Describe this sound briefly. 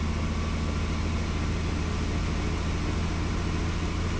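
Helicopter running at a steady pitch: constant turbine and rotor noise, a loud low hum with several fixed tones that hold unchanged.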